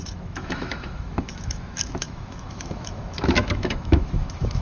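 Fishing pliers and a Jitterbug lure's metal hooks clicking and clinking as a hook is worked out of a largemouth bass's mouth, with a cluster of louder clicks and knocks about three and a half to four and a half seconds in, over a steady low rumble.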